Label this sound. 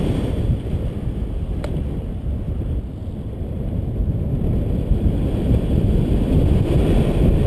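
wind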